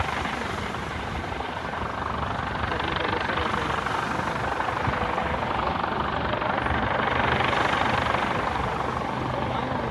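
Coast Guard MH-65 Dolphin helicopter flying low overhead: a steady rotor and turbine noise that grows a little louder about seven and a half seconds in.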